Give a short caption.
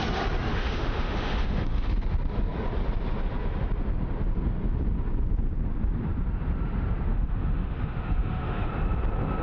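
Jet airliner engines passing by.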